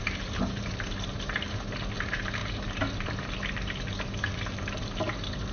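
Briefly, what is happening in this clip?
Pieces of boiled goat meat sizzling steadily as they fry in oil in a pan, with light clicks of metal tongs turning and lifting them out into a glass bowl.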